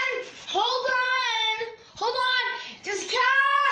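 A high-pitched voice singing wordless, drawn-out notes, four short phrases with brief pauses between them.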